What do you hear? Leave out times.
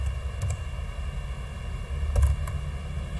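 A few scattered keystrokes on a computer keyboard over a low steady hum.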